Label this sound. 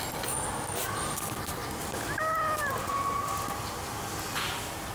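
cat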